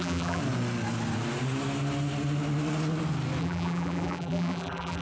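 Several bilcross race cars, VW Beetles among them, running hard together through a bend, their engines revving and rising and falling in pitch against one another.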